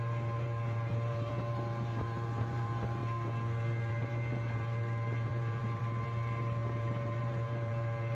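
Suzuki two-stroke engine running flat out at steady high revs, the pitch holding level throughout.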